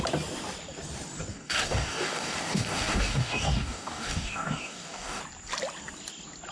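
A hooked black bass splashing and thrashing at the surface beside a wooden boat, loudest at the start, with more irregular splashes and knocks about one and a half to three and a half seconds in before it settles.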